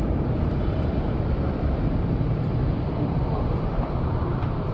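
Street traffic: a steady low rumble of cars and a bus running along the road.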